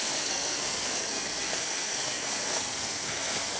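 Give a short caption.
Waterfall: a steady, loud rush of falling and splashing water.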